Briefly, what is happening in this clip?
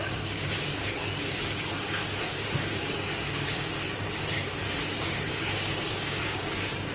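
Washing up at a kitchen sink.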